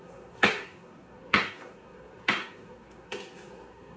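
Kitchen knife chopping through potatoes onto a cutting board: four sharp chops a little under a second apart, the last one lighter.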